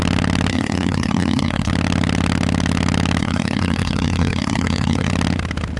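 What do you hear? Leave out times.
Harley-Davidson Forty-Eight V-twin running loud through Vance & Hines exhausts, held at a steady engine speed.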